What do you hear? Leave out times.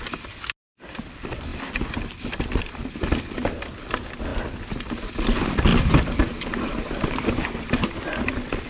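Mountain bike rolling over rocky dirt singletrack: tyres crunching on rock and dirt, with a steady clatter of knocks and rattles from the bike.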